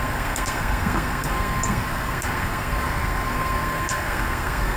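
Computer mouse clicking a few scattered times, including a quick double click about half a second in and a sharper click about four seconds in, over a faint steady electrical hum.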